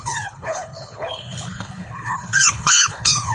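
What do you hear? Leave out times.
Pomeranian puppies whimpering and yipping.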